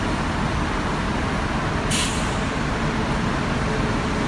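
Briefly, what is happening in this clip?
Isuzu city bus engine idling steadily at the stop.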